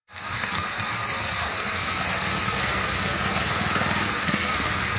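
An engine running steadily, cutting in abruptly just after the start, with a steady hiss above it.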